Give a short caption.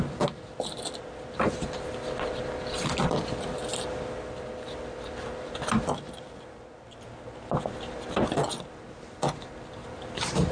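Heavy canvas fabric rustling and straight pins clicking and tapping against a wooden worktable as two pieces are pinned together, in scattered light knocks, over a faint steady hum.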